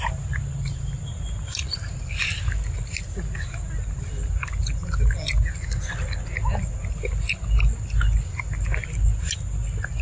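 A long-tailed macaque eating a ripe mango close to the microphone: its bites and chewing make irregular soft smacks and clicks.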